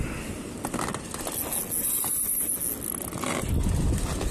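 Tsurinoya spinning reel whirring and zipping as line is worked against a hooked fish, strongest in the middle. A low rumble comes in near the end.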